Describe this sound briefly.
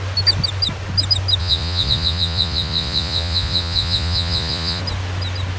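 A resting beach flock of skimmers, terns and gulls calling.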